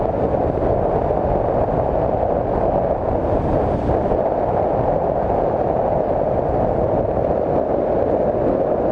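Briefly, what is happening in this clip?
Adventure motorcycle riding along a rough dirt track, heard from on board as a steady mix of engine and wind noise that stays even throughout.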